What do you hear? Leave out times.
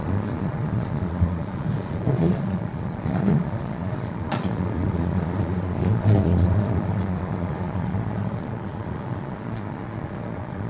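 Konstal 105Na tram running on the rails: a steady low rumble with a few sharp knocks from the wheels and track.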